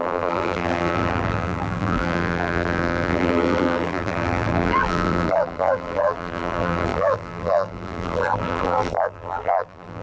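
Dogs barking at a passing dirt bike: a quick run of short, sharp barks in the second half, over the steady running of the motorcycle's engine, which swells briefly about three and a half seconds in.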